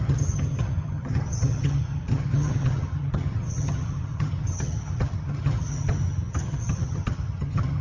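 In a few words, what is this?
basketball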